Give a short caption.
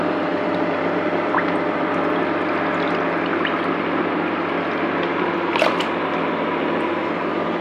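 Wet raw meat-and-bone pieces being scooped by hand from a steel bowl and dropped into a pot, with soft squelching.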